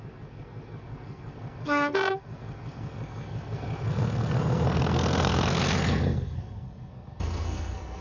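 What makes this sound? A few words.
diesel locomotive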